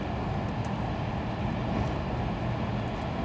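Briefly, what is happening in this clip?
Steady running noise inside an E2 series Shinkansen car at high speed: a continuous rush of rail and air noise over a low hum.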